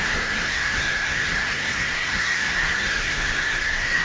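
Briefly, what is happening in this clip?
Snowmobile running at a steady cruising speed: a constant engine drone with a steady high whine, under heavy wind rush on the microphone.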